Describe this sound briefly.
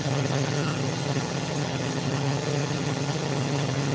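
Steady low hum of a fan motor running, with an even hiss over it.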